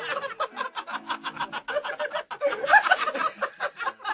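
A person laughing in a long run of quick bursts, about five a second, with no break.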